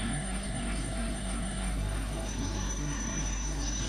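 Steady electrical mains hum in the recording, with a faint high-pitched whine that steps lower in pitch about halfway through.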